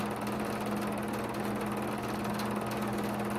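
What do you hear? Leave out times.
A steady low hum with an even hiss over it, holding constant throughout.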